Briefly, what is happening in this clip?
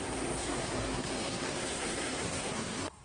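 Steady loud hiss of buses running on a wet, rain-soaked road, with the low hum of their engines underneath.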